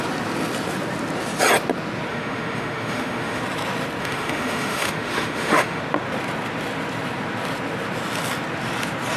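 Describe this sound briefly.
A large knife slicing lengthwise through a raw green banana on a wooden cutting board, with several sharp knocks as the blade meets the board.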